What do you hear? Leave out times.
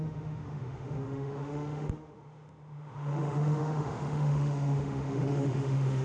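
City street traffic with motor vehicle engines passing. One engine runs steadily.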